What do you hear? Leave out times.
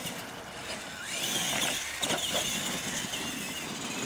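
Radio-controlled monster trucks racing over dirt: motors and gears whining, rising and falling in pitch, over the rush of tyres on dirt, with a few knocks as they hit the ramps.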